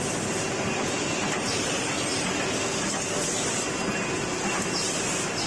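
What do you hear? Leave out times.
An A4 paper sheeter and ream-wrapping line running: a loud, steady mechanical clatter with a constant hum, and short high squeaks and clicks throughout.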